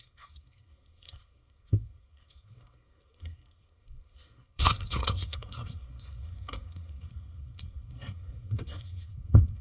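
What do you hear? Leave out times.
Small metal binder clips being handled: wire handles clicking and clips clinking and knocking against one another and on a cutting mat, in separate sharp clicks.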